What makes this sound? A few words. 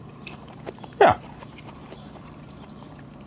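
human voice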